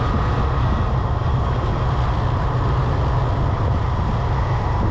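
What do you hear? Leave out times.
City road traffic heard from a moving motorbike: a steady low rumble of engine and wind noise.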